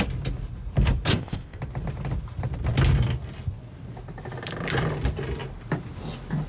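Knocks, clicks and thuds of a person moving about inside a motorhome, the loudest thud about two and a half seconds in. Near the end come more clicks and knocks as the wooden washroom door is opened.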